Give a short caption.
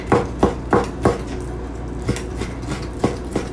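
Kitchen knife chopping raw beef into very small pieces on a wooden cutting board.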